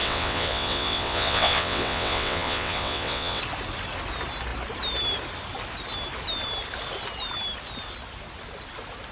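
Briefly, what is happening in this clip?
Crickets trilling steadily.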